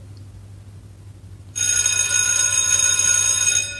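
An electric school bell rings for about two seconds and then cuts off. Before it there is near silence.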